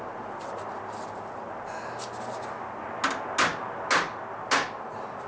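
A hammer tapping metal deck flashing into place along the tile edge: four sharp knocks about half a second apart, starting about halfway through.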